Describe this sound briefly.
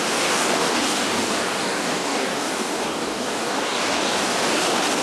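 Surf washing up the beach: a steady rush of breaking waves and foam sliding over the sand, swelling and easing slightly as the waves come in.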